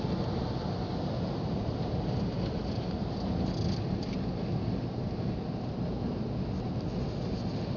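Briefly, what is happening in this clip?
Steady rumble of road and wind noise heard inside the cab of a 4x4 driving on a paved road.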